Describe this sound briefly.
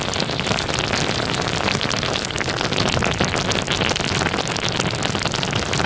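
Tomato sauce and melted cheese bubbling and sizzling in an uncovered pot over hot coals: a dense, crackling hiss of many small pops.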